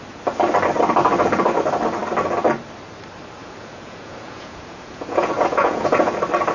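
Water bubbling in a hookah base as two long pulls are drawn through the hose, each a rapid gurgling lasting about two and a half seconds, with a quiet gap between them.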